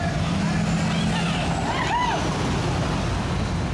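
Engine of a tall-lifted pickup truck running as it drives past in street traffic, a steady low drone.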